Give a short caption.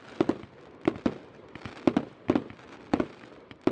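Fireworks display.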